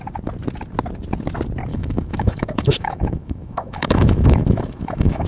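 Irregular light clicks and knocks of a wrench working the refrigerant-pipe flare nut at an air conditioner outdoor unit's service valve, with a louder low rustling rumble about three and a half seconds in.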